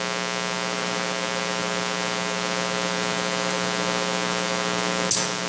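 Steady electrical mains hum with a row of evenly spaced overtones, and a single sharp click about five seconds in.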